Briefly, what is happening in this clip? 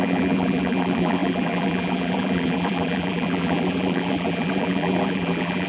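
A three-colour roll-fed printing press running: a steady mechanical drone of rollers and drives with several steady whining tones.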